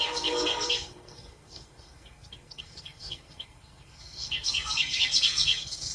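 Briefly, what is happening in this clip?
Songbirds singing.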